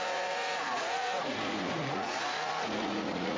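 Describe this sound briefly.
Yamaha Rhino side-by-side fitted with a Yamaha R1 superbike's inline-four engine, revving hard, its pitch repeatedly climbing and falling as it is driven.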